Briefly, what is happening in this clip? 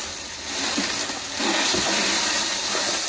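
Sand with small stones pouring from a plastic bucket into an ATV spreader's plastic hopper.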